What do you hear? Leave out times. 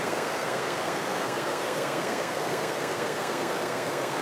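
A small waterfall, about 4 metres high, rushing steadily into a wide plunge pool with a plentiful flow.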